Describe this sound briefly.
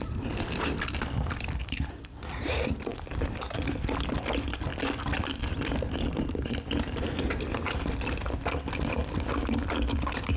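Close-miked chewing and biting of chewy cheese-filled rice cakes (tteok) in spicy rabokki sauce: irregular wet, sticky mouth clicks and smacks.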